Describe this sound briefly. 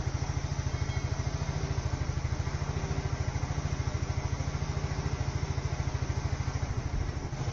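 An engine idling steadily, a low hum with a fast, even pulse.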